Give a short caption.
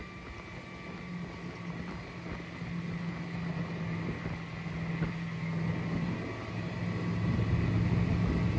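Mercury 115 hp Pro XS four-stroke outboard running at a steady, even pitch.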